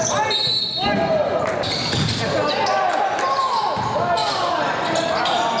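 A basketball bouncing on a hardwood gym floor, with short sneaker squeaks from players running and cutting, over shouting voices echoing in a large gym.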